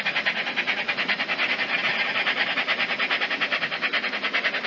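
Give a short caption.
Bachmann Double Fairlie model locomotive's DCC sound decoder playing a fast, steady steam-engine chuff through its small, tinny speaker.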